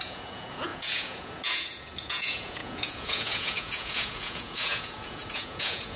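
Hand wire brush scrubbing an aluminium square-tube joint in rapid back-and-forth strokes, starting about two seconds in. Before that, two sharp metallic knocks.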